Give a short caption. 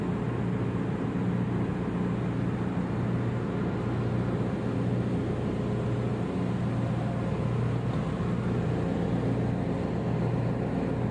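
Steady machinery din of a ship's engine room: running engines and pumps giving a loud, unchanging low drone with several steady tones over a constant rushing noise.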